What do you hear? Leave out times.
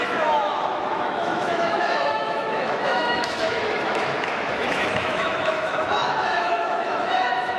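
Crowd hubbub in a large sports hall: many voices overlapping and calling out at once, with a few dull thuds among them.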